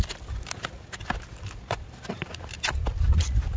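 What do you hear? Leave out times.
Handling noise from a stiff epoxy-resin composite dash shell being gripped, turned over and set against wooden sawhorses: scattered light clicks and knocks with a few low thumps.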